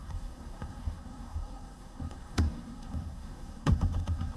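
A few separate key presses on a computer keyboard, the loudest about four seconds in, followed by a few lighter taps.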